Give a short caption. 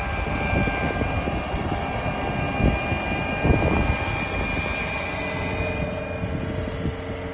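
John Deere 333E compact track loader working under load, its diesel engine running steadily with a high whine over it. Several knocks and clanks come through as it shoves a 40-foot steel shipping container across wet ground.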